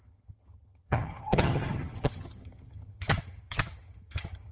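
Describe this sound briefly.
Loud automatic rifle fire, the covering fire for a fighting withdrawal.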